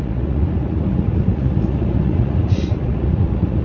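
Low, steady rumble of a car heard from inside the cabin: engine and road noise of the car being ridden in.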